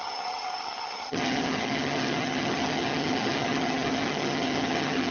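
Steady background hum, like a fan or air handler running, with a faint steady tone in it. It steps up louder about a second in and then holds steady.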